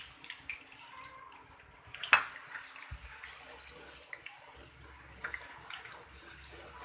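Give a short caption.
Tuber slices frying in hot oil in a small wok, a steady sizzle.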